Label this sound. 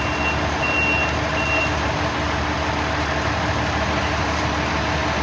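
backup alarm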